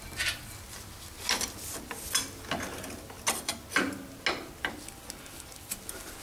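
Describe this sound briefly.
Irregular metallic clinks, knocks and scraping as a lathe's cross slide is worked by hand along its ways and partly pulled off.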